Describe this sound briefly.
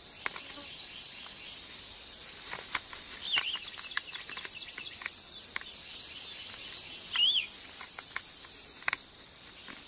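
Outdoor natural ambience.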